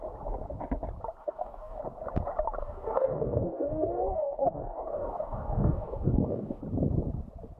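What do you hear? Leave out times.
Muffled underwater water noise from a camera below the surface.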